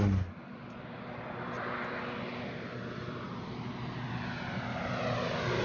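Propeller-driven crop-duster airplane passing low overhead, its engine pitch falling as it goes, cut off abruptly under half a second in. Then another low-flying propeller airplane is heard approaching, its engine growing steadily louder.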